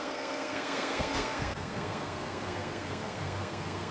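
Steady low hiss of room tone, with a few faint soft knocks about a second in.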